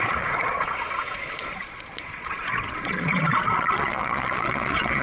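Scuba regulator exhaust bubbles gurgling and crackling underwater, heard through a camera's waterproof housing: a diver breathing out, in two surges, the second starting a little past halfway.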